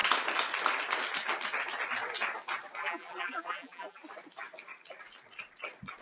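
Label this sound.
applause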